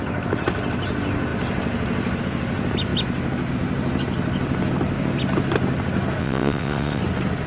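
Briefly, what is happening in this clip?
Ducklings peeping now and then in short high notes while pecking at grain, with small clicks of bills on the feed, over a steady low hum.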